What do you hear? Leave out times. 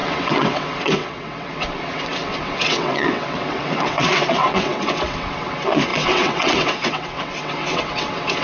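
Irregular clicks, scrapes and knocks of a steel fish tape and electrical cables being handled and worked through a ceiling opening and down inside a wall, over a faint steady hum.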